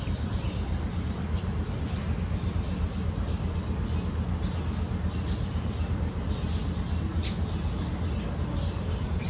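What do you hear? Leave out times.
Insects chirping.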